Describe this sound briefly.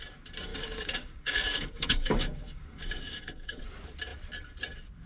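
Thin wire being bent and twisted by hand into candle supports inside a terracotta flower pot, scraping and rubbing against the clay, with a few sharper knocks.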